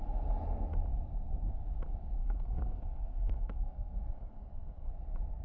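Steady wind and road rumble on the microphone of a motor scooter riding through city traffic, with a few light clicks scattered through it.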